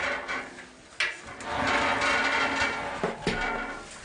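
Wooden shelving scraping as it is slid against the frame or floor, in two long rough scrapes, with a few sharp knocks of wood on wood between and after them.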